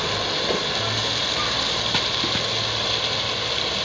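Steady sizzling of onion-tomato masala frying in a metal pot as chopped cauliflower is tipped in, with a few faint ticks.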